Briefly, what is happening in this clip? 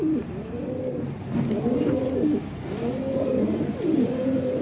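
Several domestic pigeons cooing at once, their rolling coos overlapping without a break.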